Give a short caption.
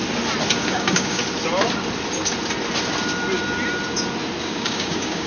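Inside a city bus: steady low engine hum and cabin rumble.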